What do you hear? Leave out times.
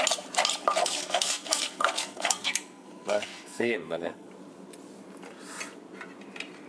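Papaya salad being pounded and tossed in a mortar: a wooden pestle knocking and a spoon clacking and scraping against the bowl in quick repeated strokes.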